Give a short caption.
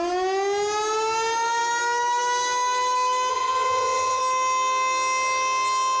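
Federal Signal Eclipse 8 electromechanical siren sounding its noon blast.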